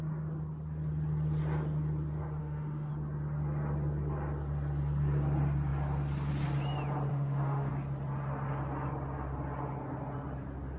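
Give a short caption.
Seagulls calling.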